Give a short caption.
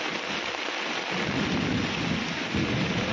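Heavy rain pouring steadily.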